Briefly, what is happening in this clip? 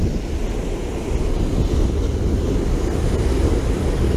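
Wind buffeting the camera's microphone with a heavy rumble, over the wash of surf breaking on the beach.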